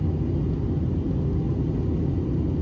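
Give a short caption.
Steady low rumble of jet engines and airflow inside an Airbus A320's cabin, heard from a window seat by the wing, with a faint steady whine above it and no change throughout.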